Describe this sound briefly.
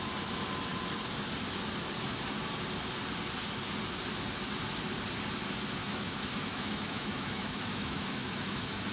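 Sheetfed offset printing press machinery running: a steady, unbroken mechanical whir with a high hiss over a low hum.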